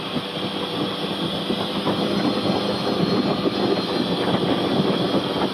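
A 340 snowmobile's two-stroke engine running at a steady cruise while riding along a packed trail. A constant drone is mixed with track and running noise, holding even throughout.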